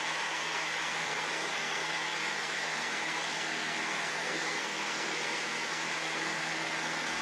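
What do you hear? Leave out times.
Single-engine light airplane's piston engine running steadily, heard inside the cabin.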